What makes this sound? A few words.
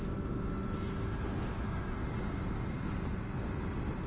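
motorcycle engine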